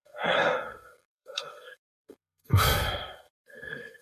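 A man's quiet breathing: a few separate breathy exhales, the strongest starting sharply about three seconds in, with a short click near the middle.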